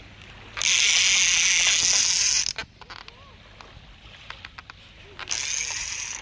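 A conventional surf-casting reel's ratchet clicker buzzing as a hooked fish strips line off it. There is a loud continuous run starting about half a second in and lasting nearly two seconds, then two shorter, weaker runs near the end.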